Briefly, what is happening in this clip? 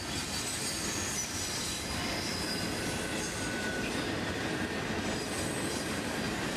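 A freight train of tank cars and covered hoppers rolls past at close range, a steady rumble and clatter of steel wheels on rail. Thin, high wheel squeals come and go over it.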